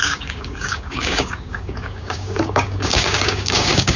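A person chewing a mouthful of food close to the microphone: irregular soft clicks and smacks of chewing, a little louder in the second half.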